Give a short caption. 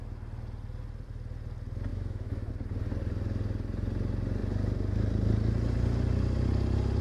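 Motorcycle engine running at low road speed, heard from on the bike.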